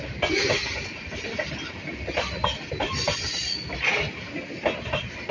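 Freight train of tank cars and covered hoppers rolling past close by: steel wheels clicking and knocking irregularly over the rail joints over a low rumble, with a brief high wheel squeal about halfway through.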